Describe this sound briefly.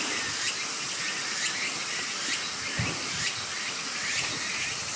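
Outdoor insect chorus: a steady high-pitched insect drone with a regular faint pulsing above it, plus a few soft thumps.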